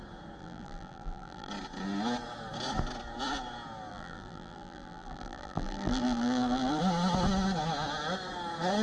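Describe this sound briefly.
Yamaha YZ125 single-cylinder two-stroke motocross engine under hard riding, revving up and falling off again and again as the throttle is worked and gears change.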